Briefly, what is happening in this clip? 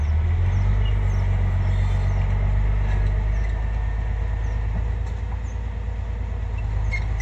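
Crawler bulldozer's diesel engine running steadily, with intermittent metallic clanks from its tracks.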